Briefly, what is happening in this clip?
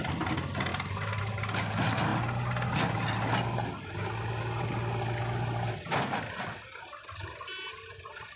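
Diesel engines of a red farm tractor pushing soil with a front dozer blade and of a JCB 3DX backhoe loader, running steadily under load.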